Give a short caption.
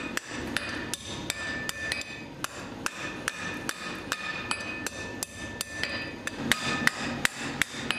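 Blacksmith's hammer striking a red-hot steel bar on an anvil in a steady run of blows, each blow ringing off the anvil.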